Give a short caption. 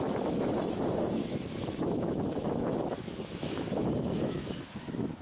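Walkera Furious 215 racing quadcopter's brushless motors and three-blade propellers whining as it lifts off and flies, the pitch rising and falling with the throttle, over stretches of loud rushing noise.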